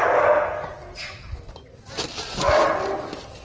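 Two loud, rough animal calls, each about a second long, the second starting about two seconds after the first.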